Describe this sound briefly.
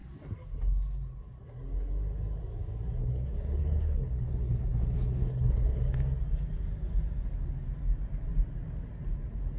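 Volkswagen T-Cross running and tyres rolling, heard as a low rumble inside the cabin as the car drives at city speed.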